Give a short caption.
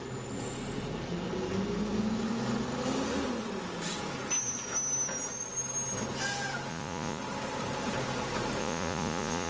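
McNeilus M/A automated side-loader garbage truck on a Freightliner Condor chassis.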